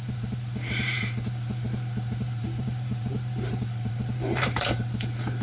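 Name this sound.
touchscreen tap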